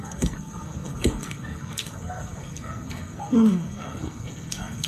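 Close-up eating sounds of fettuccine carbonara: a metal fork clicking against the plate a few times while twirling pasta, with wet chewing in between. About two-thirds of the way through comes a short falling pitched sound, the loudest moment.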